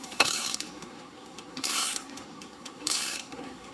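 Ratchet wrench turning a nut welded onto a broken exhaust bolt in an aluminum LS cylinder head, backing the bolt out. The ratchet sounds in three short bursts.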